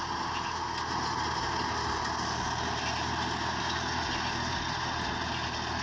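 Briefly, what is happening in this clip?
Swaraj 963 4x4 tractor's diesel engine running steadily under load in medium gear, driving an 8-foot Landforce super seeder's rotor through the soil.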